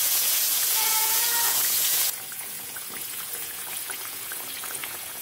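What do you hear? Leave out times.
Flour-dusted chicken pieces deep-frying in oil in a wok: a steady sizzle with small crackling pops.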